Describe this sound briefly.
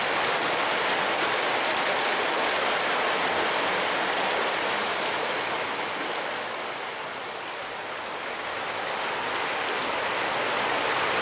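Shallow rocky stream rushing and splashing over stones in a steady wash of water noise.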